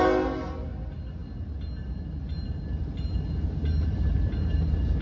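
A Norfolk Southern diesel locomotive's multi-tone air horn sounds, then fades out about half a second in, leaving the low rumble of the approaching locomotive with a few faint clicks, slowly growing louder. The horn starts again right at the end.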